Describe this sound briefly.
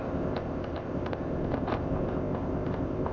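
Steady engine and road noise inside a semi truck's cab as it cruises down the highway, with a constant hum running under it.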